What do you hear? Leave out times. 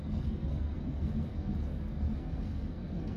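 ABB UBp electric multiple unit running along the track: a steady low rumble of wheels and running gear.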